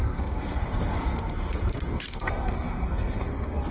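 Street background with a steady low rumble, and a quick cluster of sharp jingling clicks about two seconds in.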